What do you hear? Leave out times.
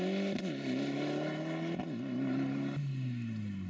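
Rally cars at full attack, including Mitsubishi Lancer Evolutions, several in turn: engines revving hard, with the pitch climbing and dropping again and again through gear changes and braking for corners.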